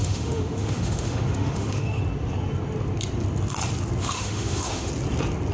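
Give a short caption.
Crunchy biting and chewing of raw vegetables, yardlong bean pods among them, with scattered crisp snaps and crunches, over a steady low hum.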